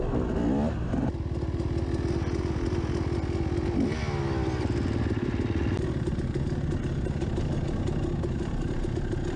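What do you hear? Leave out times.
Dirt bike engine under riding, its revs rising and falling again and again as the throttle opens and closes, heard close up from a helmet-mounted camera.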